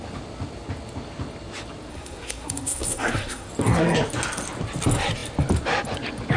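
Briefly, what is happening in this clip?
Husky-type dogs playing with a plush toy.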